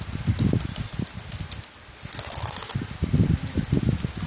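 Keys of an Acer Aspire One netbook's replacement keyboard being pressed one after another, clicking and tapping in an uneven run with a short pause about two seconds in, as each key is tested in turn.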